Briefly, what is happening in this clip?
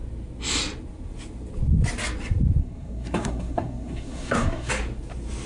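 Handling noise on a desk: scattered light clicks and rustles as multimeter test leads and their plastic probes are moved and a cardboard box is shifted.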